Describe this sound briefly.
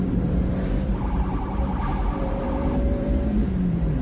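Engine and road noise inside a moving car.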